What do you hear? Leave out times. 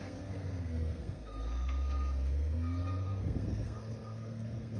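CASE wheel loader's diesel engine running under load, its revs rising and falling as it works the dirt.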